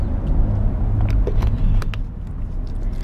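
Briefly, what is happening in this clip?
A steady low rumble.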